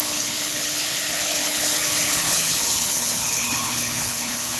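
Angle grinder cutting through the steel wall of a barrel stove made from an old oil tank: a steady, even grinding hiss over the motor's constant whine.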